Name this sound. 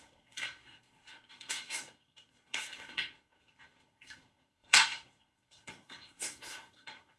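eating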